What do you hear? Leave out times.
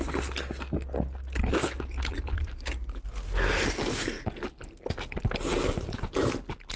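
Mukbang eating sounds: crunchy bites and wet chewing of food, coming in irregular loud bursts with short gaps between them.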